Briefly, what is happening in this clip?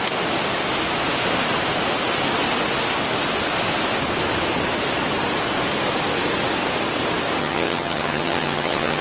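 A swollen river in flood, its muddy floodwater rushing with a steady, unbroken noise.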